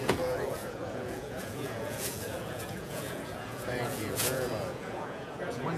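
Indistinct voices of people talking in a busy indoor hall, with a few short clicks and rustles about half a second and four seconds in.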